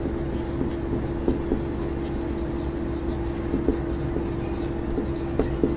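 Marker pen writing on a whiteboard: faint, irregular scratching strokes of the tip on the board, over a steady low hum.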